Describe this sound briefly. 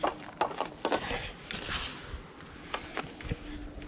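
Scattered clicks, knocks and rustles from handling a landing net and its long pole, with steps through dry grass and reeds.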